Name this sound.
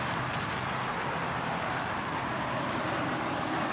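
ambient noise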